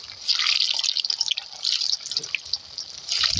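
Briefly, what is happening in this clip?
Pieces of dough deep-frying in hot oil in an aluminium kadai, sizzling and crackling with many small pops.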